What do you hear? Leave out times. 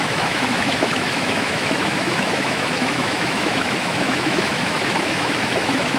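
Shallow stream running over rocks and pebbles: a steady, even rush of water.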